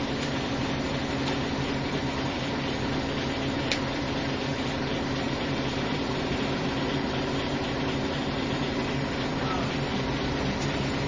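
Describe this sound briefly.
Renault R312 city bus's diesel engine running steadily, heard from on board, its pitch holding level throughout.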